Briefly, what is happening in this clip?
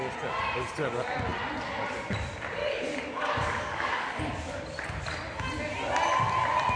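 Basketball dribbled on a hardwood gym floor, a run of bounces, with players' and spectators' voices around it.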